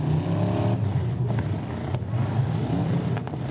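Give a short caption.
Pickup trucks' engines revving hard and running flat out, the pitch rising and falling over and over as several trucks accelerate and back off at once.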